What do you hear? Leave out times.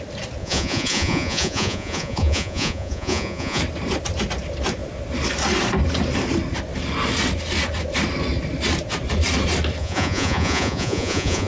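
Microfibre cloth rubbing across the clear display window of a pinball machine's speaker panel, an uneven wiping and scrubbing with scattered light knocks.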